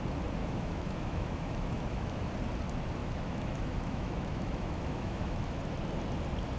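The Passaic River at peak flow, rushing over rapids and the falls: a steady, unbroken rush of water, heaviest in the low range.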